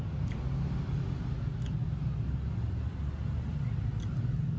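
Steady low mechanical hum of a running engine, with a few faint clicks over it.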